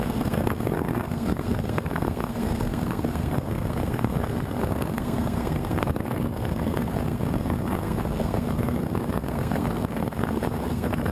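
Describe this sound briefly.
Blade 350 QX quadcopter's four brushless motors and propellers humming steadily in flight, heard from the GoPro on its own frame. Wind rushes over the microphone at the same time.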